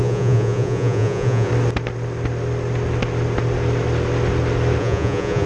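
Bass boat's outboard motor running steadily at speed, a constant drone with water and wind rushing past the hull, and a few faint knocks.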